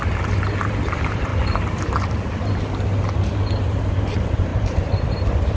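Steady low rumble with wind noise on the microphone, a few faint clicks and short high chirps over it.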